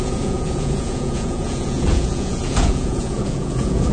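City bus diesel engine idling with a steady low rumble, with two dull thumps about two and three seconds in. The engine note grows louder near the end.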